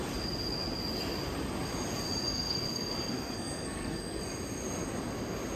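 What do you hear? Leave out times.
New York City Subway R142 train pulling into the station and stopping.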